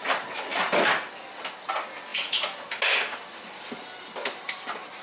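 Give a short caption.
Irregular clicks, clunks and light rattles of tools and parts being handled during hands-on work in a truck's engine bay, with a few sharper knocks.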